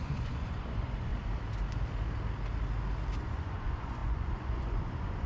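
Steady low roar of road traffic from the ring road close by.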